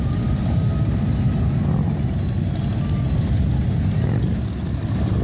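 A line of touring motorcycles riding slowly past, their engines giving a deep, steady sound.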